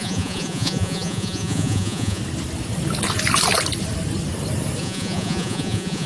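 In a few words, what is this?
flowing water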